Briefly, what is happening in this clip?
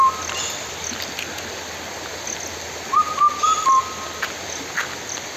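Indian cuckoo calling: a whistled four-note phrase.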